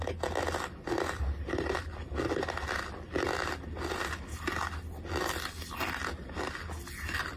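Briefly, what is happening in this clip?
A person biting and chewing a lump of charcoal, with crunching and crackling in the mouth.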